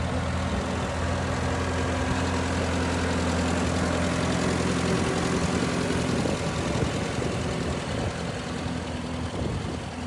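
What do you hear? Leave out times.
Massey Harris 44 Standard tractor engine running steadily at low speed as the tractor is driven slowly past.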